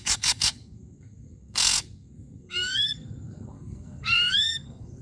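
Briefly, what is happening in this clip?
Ashy drongo calling in bursts.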